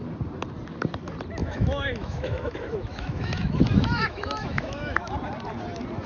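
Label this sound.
shouting voices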